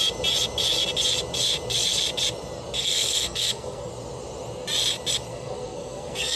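Dental lab micromotor handpiece with a carbide bur grinding a cast metal implant bar framework in short strokes. It makes a quick run of scratchy grinding bursts, pauses around the middle, then grinds again near the end, over a steady low hum.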